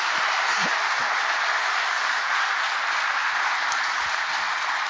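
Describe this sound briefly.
Congregation applauding, a steady, dense clapping held at an even level.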